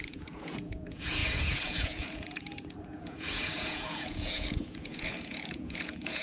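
Spinning reel being cranked while fighting a hooked fish: a fast run of gear clicking and whirring from the reel.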